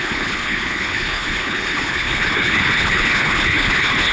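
Steady rushing hiss of water skis cutting through the water and wind over a helmet-mounted camera at towing speed, growing a little louder toward the end.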